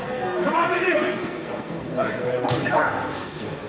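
Indistinct talk of spectators near the camera, with one sharp knock a little before three seconds in.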